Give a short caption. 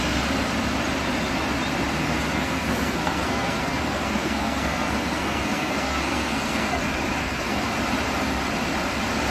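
Komatsu crawler excavator's diesel engine running steadily as the machine works, its low drone rising and falling in level a few times with the load, over a dense background of steady noise.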